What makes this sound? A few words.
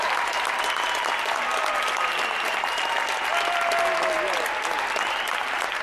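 crowd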